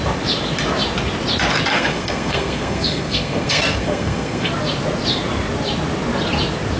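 Metal spoon and fork clinking on a ceramic plate a few times, the loudest about halfway through, over birds chirping in short, repeated high notes.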